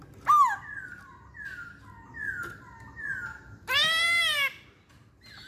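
Black-throated laughingthrush (poksay Hongkong) calling: a sharp falling whistle, then four repeated falling whistled notes a little under a second apart, and then a loud arched call, rising and falling, lasting about a second.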